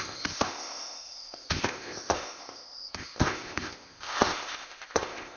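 Consumer fireworks going off overhead: about a dozen sharp bangs in irregular succession, with crackling between them.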